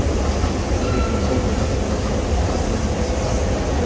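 Escalator running: a steady low mechanical rumble with a faint hum, heard while riding on the moving steps.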